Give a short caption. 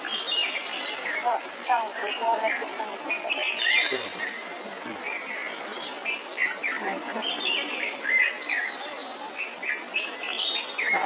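Steady high-pitched drone of insects, with many short bird chirps and whistled calls scattered over it.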